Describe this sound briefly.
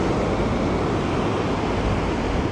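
Ocean surf breaking and washing up a sandy beach, a steady rush of waves.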